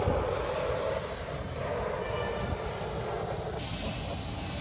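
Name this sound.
spray can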